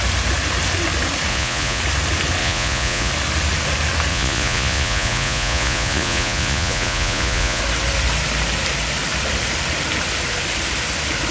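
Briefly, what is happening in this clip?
Park fountain's many jets spraying and splashing into a pool: a steady water hiss, with a low rumble underneath.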